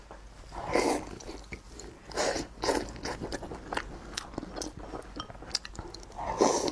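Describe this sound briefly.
A person eating a pan-fried vegetable pancake: repeated bites and crisp crunches with chewing in between, at an irregular pace.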